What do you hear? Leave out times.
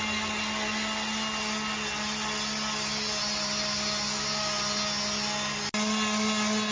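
Electric palm sander running steadily with a constant hum, its pad sanding dried filler flat on a painted wooden bed top.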